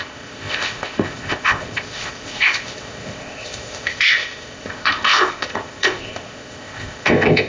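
Irregular metallic clanks, knocks and clicks of hand tools and suspension parts being handled while a rear shock absorber is fitted, with a heavier cluster of clunks near the end.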